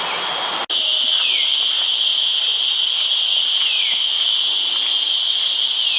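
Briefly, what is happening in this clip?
Steady high buzzing drone of forest insects.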